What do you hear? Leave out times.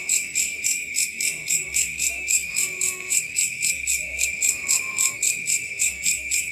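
Crickets and other insects calling together: one steady high trill.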